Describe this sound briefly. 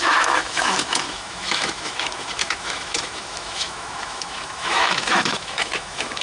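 Latex gloves being pulled on and worked over the hands.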